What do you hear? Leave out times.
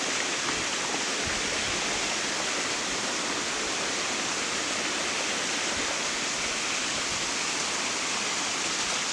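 Steady rush of a small stream running down over rocks.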